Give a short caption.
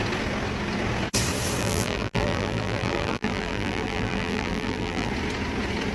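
Shoe-repair finishing machine running, its motor and sanding drums grinding the rubber sole of a sneaker.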